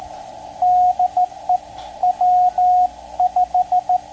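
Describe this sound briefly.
Morse code (CW) signal on the 20-metre band received through an Elecraft KX3 transceiver: one steady beep tone keyed on and off in dots and dashes over faint band hiss.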